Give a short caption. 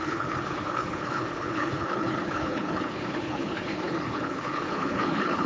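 OO gauge model diesel shunter running with its train on the layout.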